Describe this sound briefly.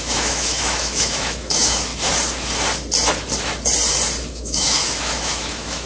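Coarse raw cane sugar crunching and scraping against a stainless steel bowl as a gloved hand tosses fruit chunks through it, a gritty rubbing sound in repeated uneven strokes.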